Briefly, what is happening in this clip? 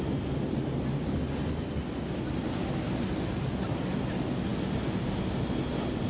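Amphibious car running on water: heavy wind buffeting the microphone and rushing water over a steady low engine rumble.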